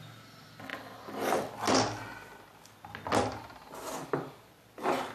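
Smooth pebbles clacking against one another and knocking down on a hard surface as they are stacked: a handful of separate knocks, the loudest about one and a half seconds in.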